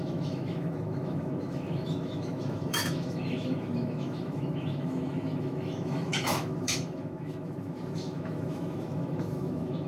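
Stainless steel pot lid clinking against the pot: one sharp clink about a third of the way in, then two more close together past the middle, over a steady low background noise.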